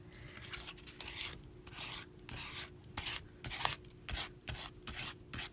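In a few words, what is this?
paper rubbing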